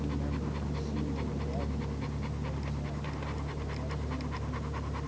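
A small dog panting rapidly and steadily, close to the microphone, over a steady low hum.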